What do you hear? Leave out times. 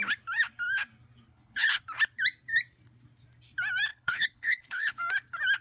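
Grey cockatiel singing: groups of quick warbling whistles that wobble up and down in pitch.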